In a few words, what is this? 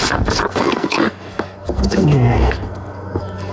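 thermos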